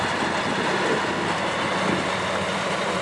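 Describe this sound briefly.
Kubota DC70 rice combine harvester running steadily while cutting and threshing rice.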